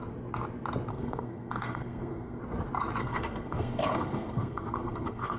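Small plastic LEGO pieces clicking and tapping as they are handled and pressed together: irregular, quick clicks that grow busier partway through.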